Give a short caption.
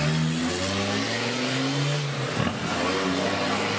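Land Rover Discovery with a Td5 five-cylinder turbodiesel pulling away and accelerating.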